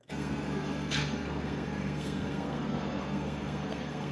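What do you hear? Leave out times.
Steady low machine hum under an even background noise.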